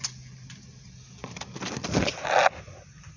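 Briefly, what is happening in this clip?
Microphone handling noise from the camera being moved with its lens covered.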